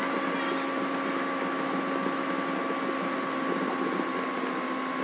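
Steady electrical hum with hiss, holding a few constant tones and no distinct events.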